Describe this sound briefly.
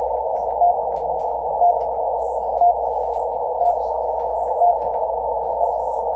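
RWM Moscow shortwave time signal on 14996 kHz, heard through a Yaesu FTdx10 receiver in CW mode with a narrow 500 Hz filter.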